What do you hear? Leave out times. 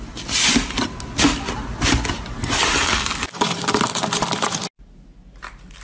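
Hands squishing, stretching and squeezing slime, making dense, irregular crackling and popping sounds, including crunchy slime mixed with foam beads. The sound changes abruptly a few times as one slime gives way to the next.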